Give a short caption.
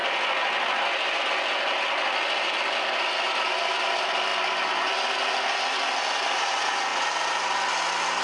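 Recorded radial aircraft engine sound (the Shockwave 190 sound file) played loud from an RC Skyraider's onboard sound module through two 3-inch speakers.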